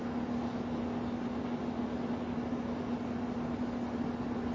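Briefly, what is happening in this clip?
Steady background hum with a constant low tone over even room noise, unchanging throughout.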